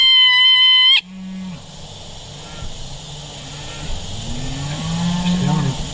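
A coyote howl from a predator call, held at one steady pitch, cuts off abruptly about a second in. Quieter low-pitched calls that rise and fall follow.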